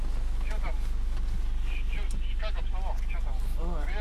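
Steady low engine drone of a GT tracked all-terrain carrier, heard from inside its passenger cabin, with men's voices talking faintly over it.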